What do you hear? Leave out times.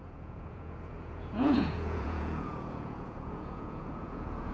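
Road traffic heard from a moving bicycle over a steady low wind rumble on the microphone.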